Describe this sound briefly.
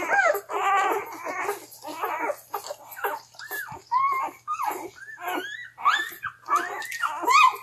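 Three-day-old Gerberian Shepsky puppies squeaking and whimpering while they nurse, a near-continuous run of short high-pitched squeals from several pups at once.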